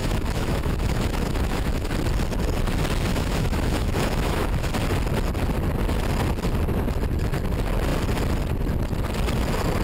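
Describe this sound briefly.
Steady, loud roar of wind buffeting the microphone together with road noise from a vehicle driving at speed, unbroken throughout.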